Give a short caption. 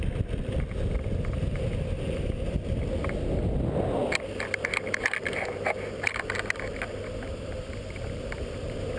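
Longboard wheels rolling fast down asphalt, mixed with wind buffeting a pole-mounted camera's microphone.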